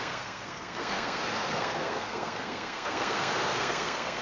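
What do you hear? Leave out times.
Small waves breaking on a sandy beach and their wash running up and back over the sand.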